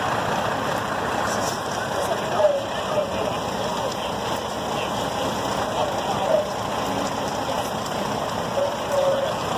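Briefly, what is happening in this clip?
Steady noise of a fully involved house fire burning, mixed with fire engines running at the scene, with indistinct voices throughout.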